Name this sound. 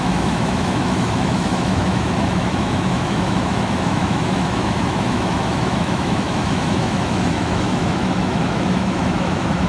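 fire truck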